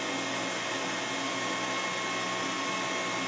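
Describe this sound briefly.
Food processor puréeing artichoke hearts, olives and capers into tapenade, its motor running with a steady whine.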